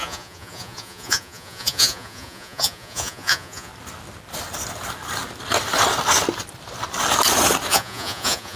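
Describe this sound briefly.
Paper rustling and crinkling as sublimation transfer paper is peeled off printed paper towels and the towel sheets are lifted.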